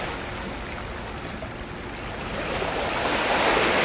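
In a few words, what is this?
ocean waves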